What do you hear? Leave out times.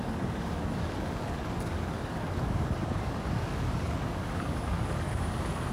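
Steady low rumble of city road traffic.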